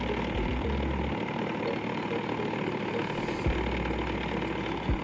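Cotton candy machine running, its motor-driven spinning head giving a steady mechanical hum while sugar floss is spun out into the bowl.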